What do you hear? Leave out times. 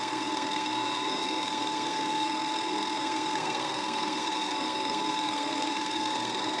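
Film projector running steadily, an even mechanical whir with a constant high hum and no change in speed.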